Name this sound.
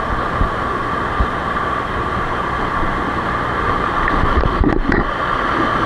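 river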